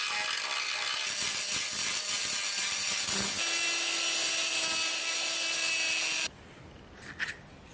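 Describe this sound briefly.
MIG welder crackling in short bursts.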